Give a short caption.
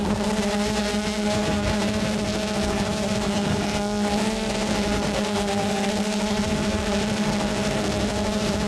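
Small multirotor drone's electric motors and propellers humming at a steady pitch, with wind noise over the microphone.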